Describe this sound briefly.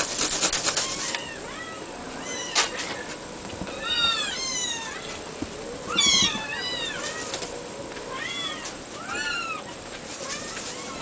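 Abyssinian kitten mewing over and over in short, high mews that rise and fall, often several in quick runs. A few sharp knocks come in between.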